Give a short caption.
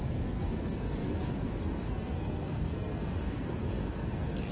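Spinning reel being worked against a hooked squid.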